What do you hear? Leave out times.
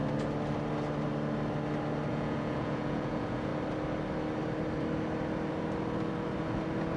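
Volvo 240 rally car's engine heard from inside the cabin, held at a steady high pitch under load on a gravel straight, with a constant rush of gravel and road noise.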